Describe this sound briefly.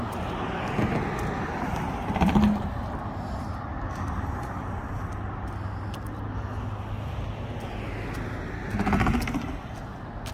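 Street traffic on a busy road.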